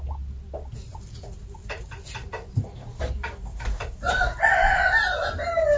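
A chicken gives one long call of about two seconds, the loudest sound here, falling in pitch at the end. Light clicks and rustles come before it.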